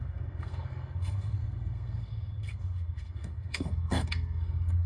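A connecting rod and piston being handled in a cardboard parts box, giving a few sharp clicks and knocks about three and a half to four seconds in, over a steady low hum.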